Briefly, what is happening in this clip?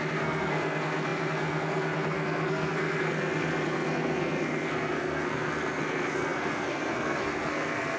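Tour boat's engine running steadily under way, a constant drone with the rush of the churning wake.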